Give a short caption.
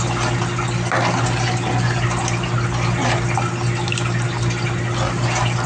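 Thick rice and coconut-milk porridge bubbling in a pot as it comes to a simmer, stirred with a metal slotted ladle.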